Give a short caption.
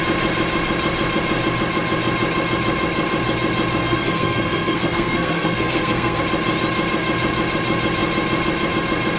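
Combustion-engine air compressor running steadily with a constant hum and whine.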